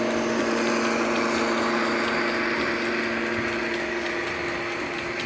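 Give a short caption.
Model railway diesel locomotive running on the layout: a steady whirr of motor and gears with wheel noise on the track.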